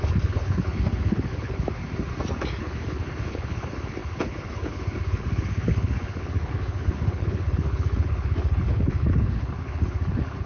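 A motor vehicle running, heard as a steady low rumble that flickers constantly.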